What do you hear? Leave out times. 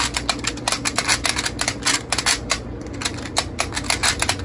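Rubik's Clock dials being spun quickly by hand, giving rapid runs of sharp clicks.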